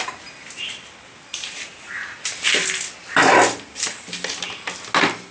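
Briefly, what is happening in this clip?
Irregular clicks and clatter of multimeter test leads, probes and wires being handled on a metal workbench.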